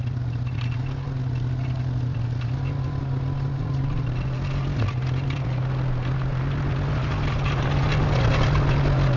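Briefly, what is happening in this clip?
ATV engine running steadily while towing a homemade log-skidder arch loaded with a pine log.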